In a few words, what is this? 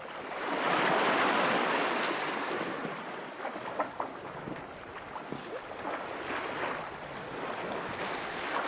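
water against hull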